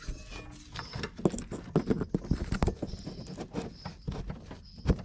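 Irregular knocks, clicks and rattles of parts being handled and pushed into place under a car while fitting a fuel tank's hose and fuel-line connections, with a sharper click about four and a half seconds in.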